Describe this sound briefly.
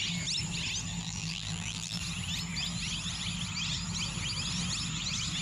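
Open-field ambience: many small birds chirping throughout over a steady high insect drone and a low steady rumble.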